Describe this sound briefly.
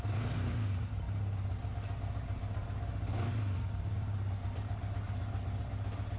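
Yamaha New Vixion Lightning's 150 cc single-cylinder engine running at idle on a test start after the air filter is refitted.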